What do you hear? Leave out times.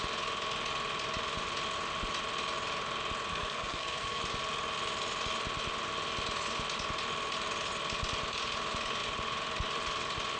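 Home movie film projector running: a steady whine under a fast, even mechanical clatter from the film-advance mechanism.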